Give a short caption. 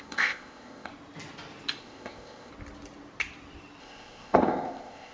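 Scattered clicks and knocks over a steady low hum.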